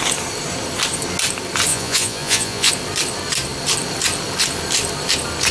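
Hand pepper grinder being turned over a pot, clicking about three times a second as it grinds black pepper, over the steady hiss of the broth boiling hard.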